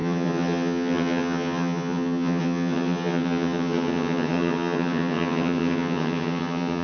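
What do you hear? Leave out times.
CrossCountry Voyager diesel multiple unit pulling away close by, its underfloor diesel engines running loud and climbing in pitch in steps as it accelerates.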